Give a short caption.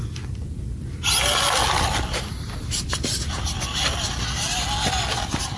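A 1/24-scale Axial SCX24 RC crawler driving over dry dirt and rock: its RC4WD Scrambler tyres scrape and crunch on the ground, and the small electric motor gives a faint wavering whine, over a steady low wind rumble on the microphone.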